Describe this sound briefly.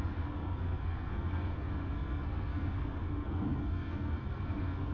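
Light rail train running along the track.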